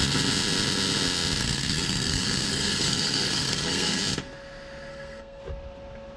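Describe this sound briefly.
MIG welder stitch-welding a thin sheet-steel floor reinforcement plate.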